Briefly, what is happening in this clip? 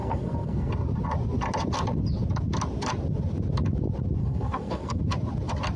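Lock pick and tension wrench scraping and clicking inside a seven-pin Travex door lock cylinder, a long irregular run of small metallic clicks as the pins are picked one by one, over a low rumble.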